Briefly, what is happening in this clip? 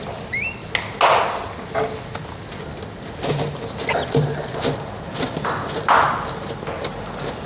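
Three-week-old umbrella cockatoo chicks in a nest box, giving a few short, raspy calls amid scattered clicks, taps and scratching as they shift about in the wood-shaving bedding.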